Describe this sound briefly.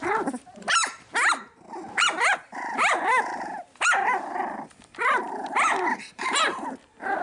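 A litter of young puppies barking, yipping and growling at play.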